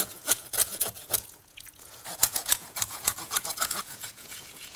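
Serrated knife sawing through the thick bones of a large cod in quick back-and-forth strokes, in two runs with a short pause between them.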